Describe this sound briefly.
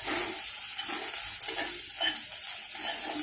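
Chopped onion sizzling in hot oil in a kadhai, with a spoon stirring and scraping against the pan.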